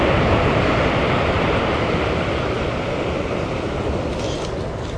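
Surf breaking and washing over a pebble beach: a steady rush of waves that slowly eases off toward the end.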